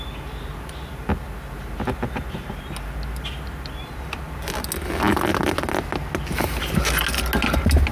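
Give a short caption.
Crimping pliers and plastic heat-shrink butt connectors handled and squeezed onto wires in a harness splice.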